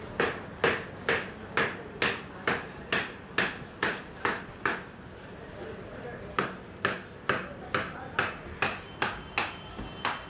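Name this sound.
knocking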